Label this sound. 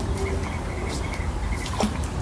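bird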